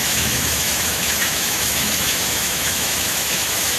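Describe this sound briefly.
Steady rain falling, a constant even hiss, with three brief low rumbles.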